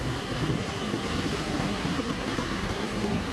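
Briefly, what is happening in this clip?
Steady rushing noise of wind and sea water, with no separate events standing out.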